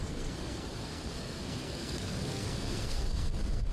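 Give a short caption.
Wind noise.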